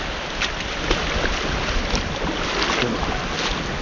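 Wind buffeting the microphone over small waves washing onto a muddy shore. Several short splashes break through it in the shallows.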